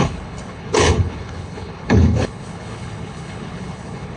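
Camp-kitchen gear being pulled out of the back of a 4x4: a small click, a sharp knock about a second in, then a short scraping thud as the slide-out box comes out.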